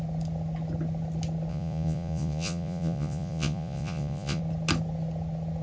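A few faint clicks and scrapes from hand work on the battery adhesive strips of an opened iPhone 11, over a steady low hum. The clicks fall between about two and a half and five seconds in.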